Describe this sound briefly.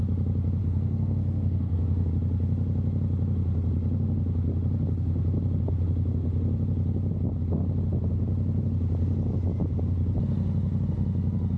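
Honda NC750X's parallel-twin engine idling steadily, heard close up.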